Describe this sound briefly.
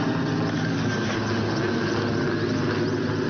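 Helicopter flying low overhead: a loud, steady rotor and engine hum, with a tone that sweeps down and back up as it passes over.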